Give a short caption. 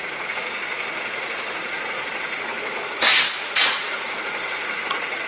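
Bridgeport milling machine running a half-inch two-flute end mill through a keyway cut in a shaft: a steady spindle and cutting noise.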